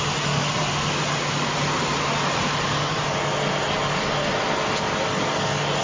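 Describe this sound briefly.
Electric pressure washer (jet pump) running with a steady motor hum, its water jet hissing as it sprays onto the fins and casing of a window air conditioner.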